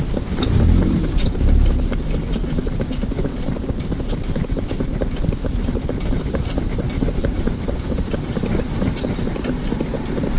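A Shetland pony's hooves clopping on tarmac while the pony cart's wheels rumble and its harness rattles, with wind buffeting the microphone. A car passes close by about half a second in.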